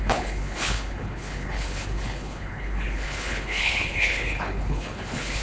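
Chalk on a chalkboard: faint scratching as lines are drawn and letters written, with a few light taps of the chalk against the board.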